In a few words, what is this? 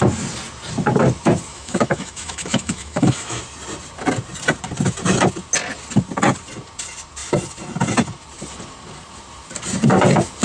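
wood knocking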